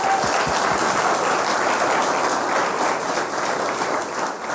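Audience applauding, a dense patter of many hands clapping that holds steady and then starts to die down near the end.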